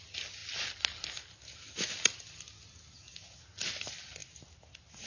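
Footsteps crunching and rustling through dry leaf litter, an uneven run of crackles with a few sharper snaps, the loudest about one and a half seconds in.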